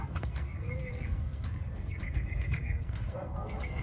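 Small bird chirping, with a quick run of about six short notes a little past halfway and a few scattered chirps around it, over a steady low rumble.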